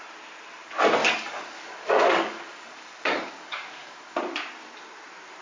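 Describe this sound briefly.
IKEA HOVSTA picture frames knocking and tapping against a wall as they are held up and moved about: about nine short, irregular knocks.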